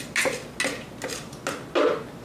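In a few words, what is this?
spatula scraping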